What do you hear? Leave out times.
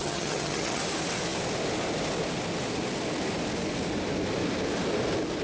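Train hauled by the R class steam locomotive R711, heard from an open carriage window: a steady rumble of wheels running on the rails with rushing air.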